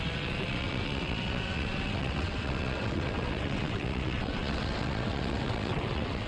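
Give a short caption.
An engine running continuously.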